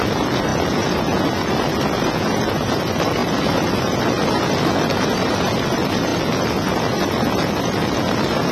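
Steady rushing noise of a helicopter in flight, its engine and rotor mixed with wind buffeting the microphone. It eases slightly near the end.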